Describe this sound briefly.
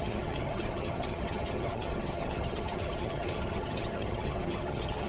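Diesel engine of a crawler bulldozer idling steadily.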